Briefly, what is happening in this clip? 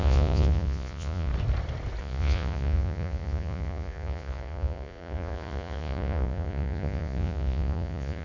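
Wind buffeting the microphone as a low rumble over the wash of small sea waves at a rocky shore.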